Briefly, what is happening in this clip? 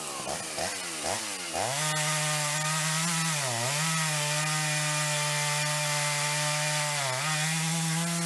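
Big-bore Jonsered chainsaw bucking a log under load, its engine holding a steady high pitch.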